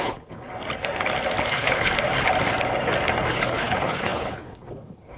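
Fishing reel cranked steadily, winding in line on a hooked trout, a fine ticking whir that stops about four and a half seconds in.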